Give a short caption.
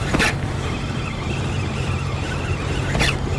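A spinning reel being cranked to retrieve a lure, giving a faint gear whirr.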